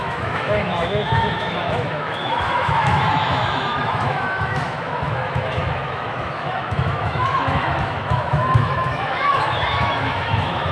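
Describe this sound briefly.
Volleyball game sounds in a busy hall: balls being struck and bouncing on the court amid the steady chatter and calls of players and spectators, with short high tones now and then.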